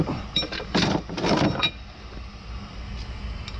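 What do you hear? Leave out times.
Hydraulic floor jack being lifted out of its hard plastic case.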